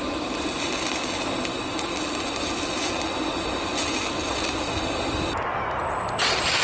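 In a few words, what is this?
impact driver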